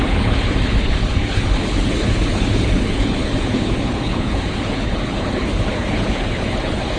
sound of the atlantic ocean, solitude bay at cabo de finisterre, which was assumed to be the most western place of the world. wikipedia knows:
In the area there are many pre-Christian beliefs and sacred locations. There was an Altar Soli on Cape Finisterre, where the Celts engaged in sun worship and assorted rituals.
Greco-Roman historians called the local residents of Cape Finisterre the Nerios. Monte Facho was the place were the Celtic Nerios from Duio carried out their offerings and rites in honor of the sun. Monte Facho is the site of current archaeological investigations and there is evidence of habitation on Monte Facho circa 1000 BCE. There is a Roman Road to the top of Monte Facho and the remnants of ancient structures on the mountain.
recording made end october 2002, few days before the oil tanker prestige crashed 10 miles offshore from this point, causing a huge ecologic disaster in the whole nothern spain.
Fisterra, Spanien, 20 October